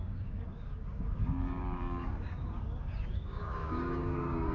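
Cattle mooing: two steady, flat-pitched calls, one about one and a half seconds in and one near the end, each under a second long.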